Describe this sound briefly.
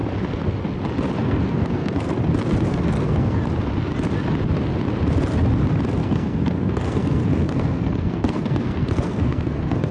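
Fireworks display.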